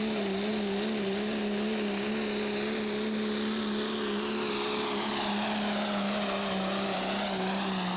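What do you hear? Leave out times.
Diesel pickup truck engine held at high revs while pulling a weighted sled, a steady, even drone.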